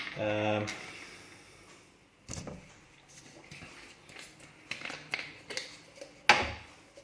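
Spirit burner, its cap and a bottle being handled and set down on a table: a sharp knock about two and a half seconds in, small clicks after it, and a louder sharp knock near the end.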